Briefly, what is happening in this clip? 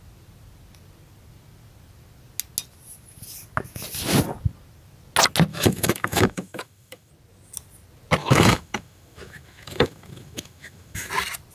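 Handling noise: scattered clicks, sharp knocks and rustling as the phone and a ukulele are moved about, with quiet gaps between.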